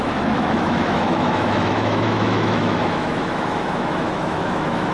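Boat engine running under way, with water rushing past the hull; a low engine hum swells in the middle.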